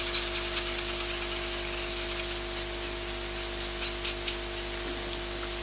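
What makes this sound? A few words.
marker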